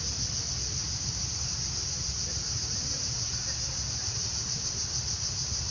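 Steady high-pitched chorus of insects, a continuous shrill hum that does not break, over a low rumble.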